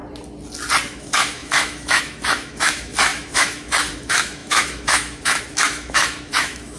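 Hand pepper mill grinding black pepper, a short grinding rasp with each twist, about three twists a second. It starts about half a second in and stops shortly before the end.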